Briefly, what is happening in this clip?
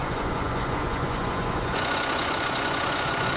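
Mack day cab tractor's diesel engine idling steadily.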